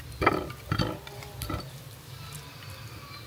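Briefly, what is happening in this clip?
Plates knocking and clicking lightly as fried soya chunks are moved onto them by hand.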